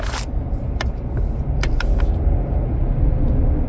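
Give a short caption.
Steady low rumble inside a car creeping in traffic.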